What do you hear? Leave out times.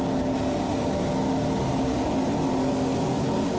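Dual-sport motorcycle engine running steadily at low revs inside a corrugated steel culvert pipe.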